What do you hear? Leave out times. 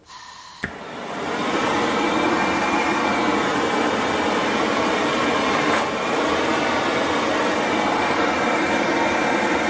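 Handheld gas torch.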